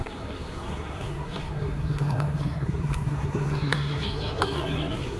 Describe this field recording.
Marzilibad, Eintritt gratis, jedoch Kästchengebühr, Bärndütsch der langsamste Dialakt der Schweiz